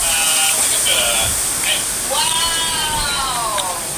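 An animal calling: two or three short calls, then one long call that rises and then falls in pitch.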